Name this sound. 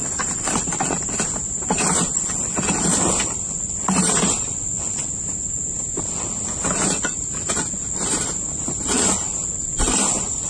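weeding tool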